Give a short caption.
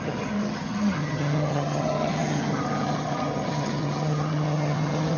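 Several track cars passing at speed, their engines at high revs, the pitch of each shifting as it goes by and as it shifts.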